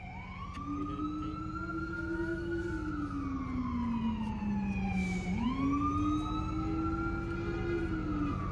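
Emergency-vehicle siren wailing in slow up-and-down sweeps: it climbs about half a second in, sinks slowly to a low point about five and a half seconds in, then climbs sharply again. A second, lower tone follows the same sweeps, over a steady low rumble of street traffic and bus engines.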